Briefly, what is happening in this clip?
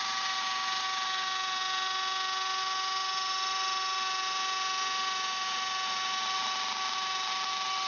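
Handheld electric paddle mixer, drill-driven, whirring as it stirs thick red chili-paste marinade in a plastic tub.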